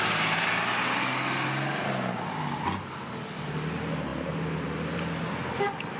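Small sedans driving slowly past at close range, engines running at low speed, over steady street traffic.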